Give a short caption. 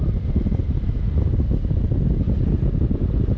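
Heavy wind noise buffeting the microphone with a motorcycle running underneath, as when riding at speed.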